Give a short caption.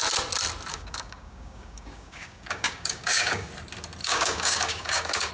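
Metal tools and parts being handled in a workshop: irregular bursts of clattering and rattling clicks.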